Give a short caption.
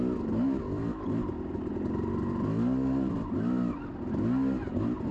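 Dirt bike engine being ridden hard, heard close up from a camera on the bike.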